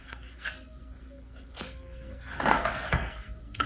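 Mostly near silence, with a faint paper rustle about two and a half seconds in: a picture book's page being turned.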